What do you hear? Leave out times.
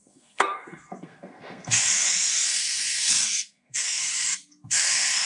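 Compressed air hissing in repeated bursts.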